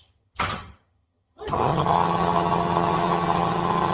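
A pneumatic nail gun fires once with a sharp blast of air under a second in. About one and a half seconds in, the air compressor's motor starts and runs steadily, switching on by itself as the spent air lets the tank pressure drop.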